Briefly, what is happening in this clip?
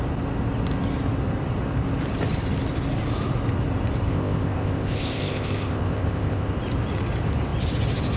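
A car driving along slowly.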